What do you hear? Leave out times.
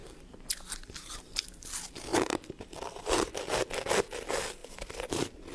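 Close-miked crunching and chewing as frozen purple balls are bitten and eaten.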